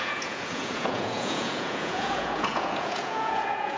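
Ice hockey play in a rink: a few sharp clacks of sticks and puck, at the start, about a second in and near three seconds, over steady, echoing arena noise with scattered spectator voices.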